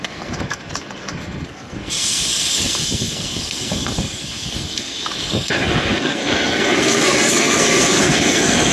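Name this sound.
camp stove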